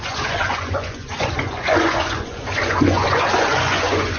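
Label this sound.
bathtub water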